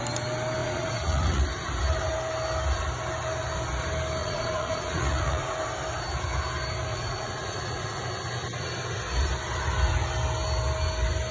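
Vacuum cleaner running with a steady whine and hiss, its floor head pushed back and forth over a woven rug with low rumbling scrapes.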